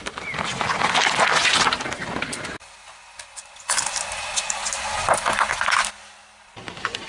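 A car tyre rolling over and crushing things: a run of crunching and crackling as button mushrooms are squashed. After an abrupt break comes a second run ending in loud sharp cracks as an aluminium Coca-Cola can is flattened together with green jelly.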